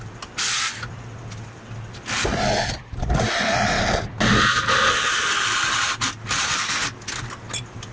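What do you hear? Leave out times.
DeWalt electric jigsaw cutting a slot in a steel box-section frame rail, the blade chattering through the metal with several short breaks.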